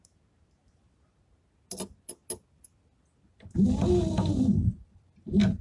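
The extruder carriage of a Prusa-style 3D printer pushed by hand along its X-axis rods, turning the stepper motor through the belt: a rattling, whirring slide whose pitch rises and falls with the speed of the push, then a shorter push near the end. A few light clicks come a little before it.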